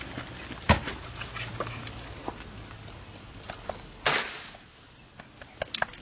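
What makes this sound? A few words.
gunshot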